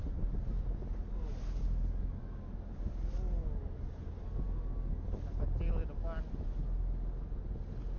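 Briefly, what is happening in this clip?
Small wooden fishing boat underway in choppy water: its engine drones steadily beneath heavy wind buffeting on the microphone and the splash of waves against the hull.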